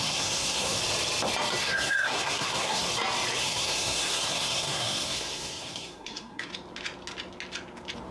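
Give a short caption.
Kitchen faucet running into the sink while dishes are rinsed.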